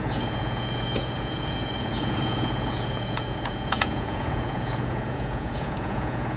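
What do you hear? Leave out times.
LEGO bricks being handled and snapped onto a model.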